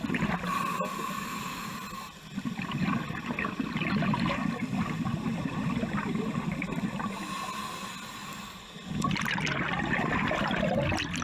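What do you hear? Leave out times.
Scuba regulator breathing heard underwater.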